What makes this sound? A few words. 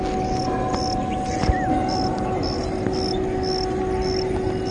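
insect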